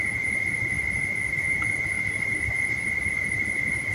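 A faint, steady high-pitched whine on one unchanging pitch, with a fainter, higher tone above it, over low background hiss.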